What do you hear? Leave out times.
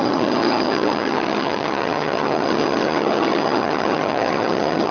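Light helicopter hovering low with a load line slung beneath it, its rotor and engine running steadily.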